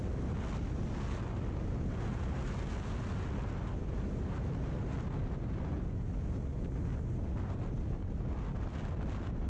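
Wind buffeting the microphone of a motorcycle-mounted camera at road speed, with the bike's running noise underneath.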